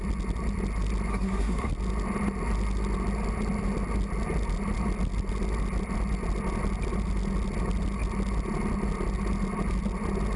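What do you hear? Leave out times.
Wind rushing over a handlebar-mounted camera's microphone on a road bike at race speed, a loud steady low rumble with a few brief dips.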